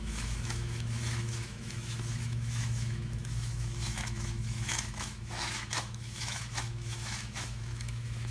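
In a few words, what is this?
sponge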